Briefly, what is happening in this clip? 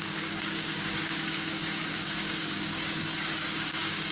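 Chicken mince and chopped onions sizzling in a hot non-stick frying pan while a silicone spatula stirs and breaks up the raw mince.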